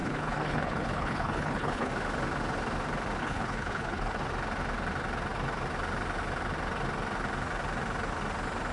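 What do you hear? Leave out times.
Heavy diesel engines running steadily: a Volvo L260 wheel loader working as it lifts its bucket over the truck, with the Scania R580 V8 truck idling.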